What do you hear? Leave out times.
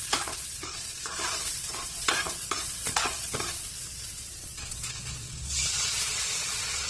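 Chopped vegetables sizzling in hot oil in a frying pan.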